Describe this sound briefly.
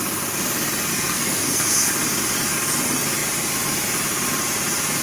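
A steady motor hum under the hiss of a compressed-air spray gun spray-chroming a steel wheel rim.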